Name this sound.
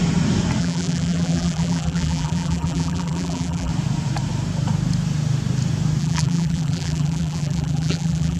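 engine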